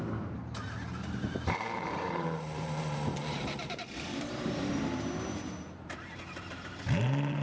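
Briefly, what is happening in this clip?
Three Ferrari V8 engines in turn, each revved while parked: a Ferrari California.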